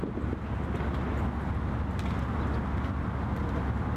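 Nitromethane-burning drag-racing engine running loud and steady, a dense rough engine note with no pause.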